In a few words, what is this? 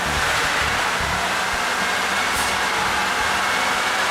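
car engine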